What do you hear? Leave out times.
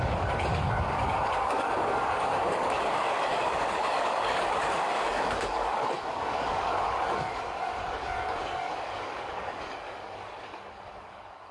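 Two-car KiHa 40 diesel railcar set approaching and passing.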